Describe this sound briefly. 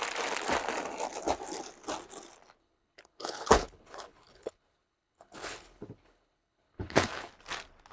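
Crinkling and rustling from sarees being handled.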